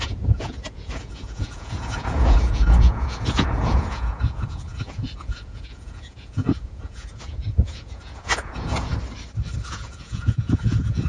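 Paintbrush spreading finishing oil over an oak sign: faint, irregular scratchy swishes of bristles on the wood, with a few light clicks and knocks.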